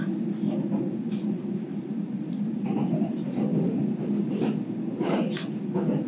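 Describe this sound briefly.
Running noise inside the cabin of a Kintetsu Urban Liner limited express train moving at speed: a steady low rumble with scattered clicks and knocks.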